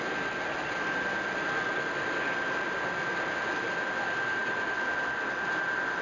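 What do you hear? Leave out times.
A G-scale model diesel locomotive and its tank cars rolling past on the track, a steady running sound with rail noise, heard over the steady hubbub of a busy exhibition hall.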